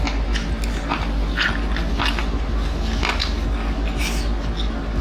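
Close-up mouth sounds of eating: biting and chewing skewered street food, heard as scattered wet clicks and smacks over a steady low hum.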